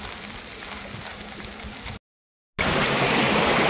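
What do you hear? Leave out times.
Freshwater crabs sizzling as they fry in a wok, with a few light ticks.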